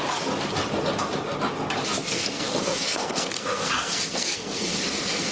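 Rottweiler in labour panting with its mouth open while stepping about on crumpled tissue paper, which rustles and crackles under its paws. The panting goes with the contractions of whelping.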